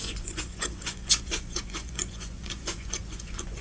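Close-miked chewing: irregular wet mouth clicks and smacks, several a second, with a brief smack of a finger being licked at the start, over a steady low electrical hum.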